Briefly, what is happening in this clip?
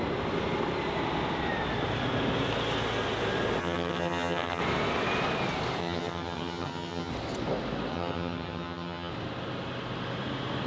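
Heavy Tatra off-road trucks running their diesel engines under load on a dirt track, the engine note stepping up and down in pitch as they work.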